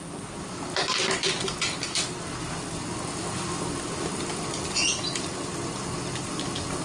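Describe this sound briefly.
Broth simmering in a stainless steel pot on a gas stove, with scattered small ticks and pops.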